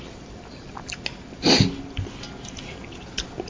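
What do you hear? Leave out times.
Close-miked chewing of rice and curry eaten by hand: a run of short, wet mouth smacks and clicks.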